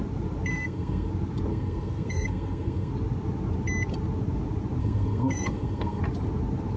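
A pickup's dashboard warning chime beeps four times, evenly about a second and a half apart, over a steady low rumble. The key is in the ignition and the driver's door is open.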